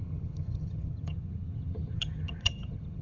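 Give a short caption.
Ratcheting PVC pipe cutter being worked through 3/4-inch PVC pipe.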